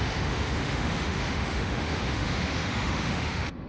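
E5-series Shinkansen bullet train passing through a station at high speed: a loud, steady rushing noise that cuts off suddenly near the end.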